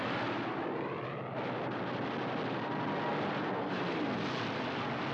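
Propeller fighter aircraft engines droning loudly in flight, the pitch dropping twice as planes pass by.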